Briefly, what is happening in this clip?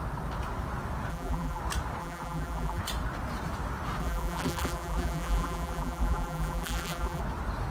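Hand harvest snips clipping tomato stems.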